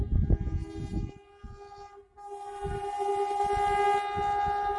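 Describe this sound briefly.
WAG9 electric locomotive sounding its horn as it approaches.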